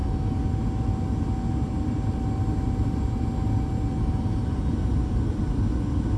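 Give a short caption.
Steady cabin noise inside a Boeing 737 MAX 8 in flight: the low rumble of airflow and the CFM LEAP-1B engines, with faint steady tones on top.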